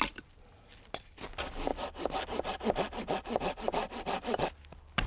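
Silky hand saw cutting through a dead wooden branch in quick, even push-pull strokes for a few seconds. A sharp knock comes at the very start, and a dull thump follows shortly after the sawing stops, near the end.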